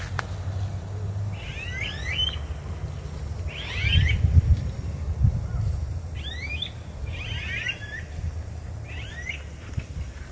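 Anus (ani cuckoos) calling repeatedly, a short call roughly every second and a half, over a low rumble.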